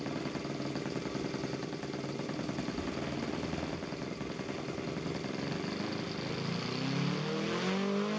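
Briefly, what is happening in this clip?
Freshly rebuilt Yamada FZ-53 four-stroke model engine running with a propeller on its first run, revved with the throttle.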